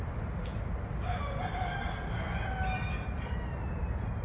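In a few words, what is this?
bird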